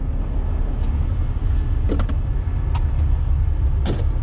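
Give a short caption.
A truck engine idling steadily, with scattered knocks and clatters from straps and rigging being handled.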